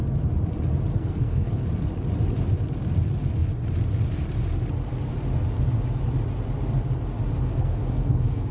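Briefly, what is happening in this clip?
Car driving on a wet road, heard from inside the cabin.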